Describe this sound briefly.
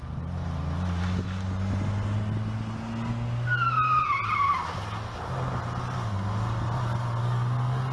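Classic rally cars driving past one after another on a rally stage, their engines revving hard, pitch climbing and dropping again and again through gear changes.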